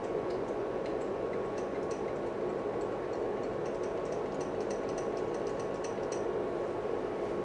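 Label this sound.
test probe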